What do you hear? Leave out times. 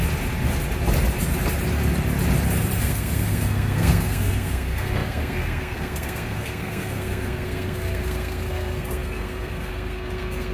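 Volvo hybrid bus running, heard from inside the passenger saloon.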